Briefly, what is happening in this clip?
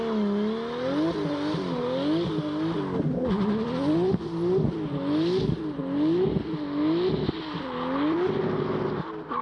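Nissan S14's 2JZ-GTE straight-six revving hard up and down with tyre squeal from wheelspin.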